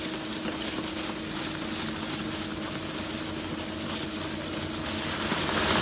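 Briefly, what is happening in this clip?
Model 760 plastic film shredder running with a steady hum as its toothed cutter shafts turn.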